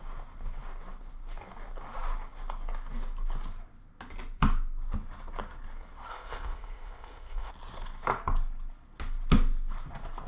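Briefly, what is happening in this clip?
A Leaf Superlative hockey card box being opened and unpacked by hand: irregular knocks and scrapes of the cardboard lid and foam insert, with plastic wrapping crinkling and tearing.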